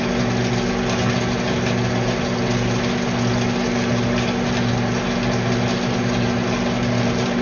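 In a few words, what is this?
machine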